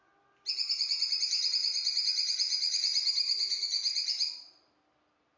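Blue-winged leafbird (cucak cungkok) giving a harsh, rapid rattling trill of about four seconds. It starts abruptly about half a second in and stops just before the end.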